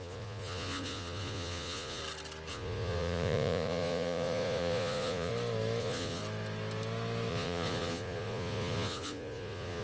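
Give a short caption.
Backpack brush cutter's small petrol engine running at high revs as its blade cuts through grass and vines.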